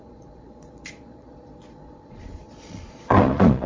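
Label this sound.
thump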